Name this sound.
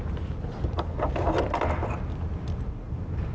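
clicks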